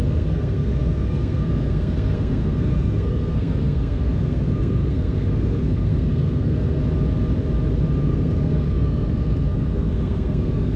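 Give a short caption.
Steady cabin noise of a regional jet airliner: engine hum and rushing air with a faint steady whine running through it.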